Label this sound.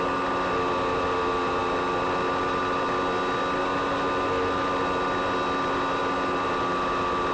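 model plane motor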